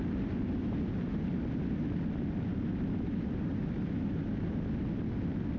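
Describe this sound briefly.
Steady, loud rush of wind and road noise from a motorcycle travelling at highway speed, with the wind hitting the bike-mounted camera's microphone.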